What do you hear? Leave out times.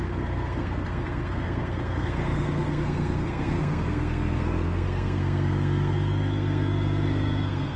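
Semi truck's diesel engine running at low speed while the truck is maneuvered in reverse and around.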